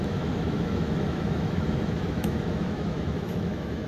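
Steady whoosh of a forced-air HVAC blower fan winding down after being switched from on back to auto. A single sharp click about halfway through.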